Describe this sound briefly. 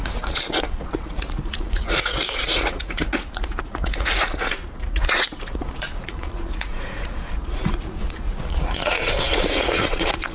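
Close-up crunching and chewing of raw marinated small crabs, the thin shells cracking between the teeth in many sharp crackles.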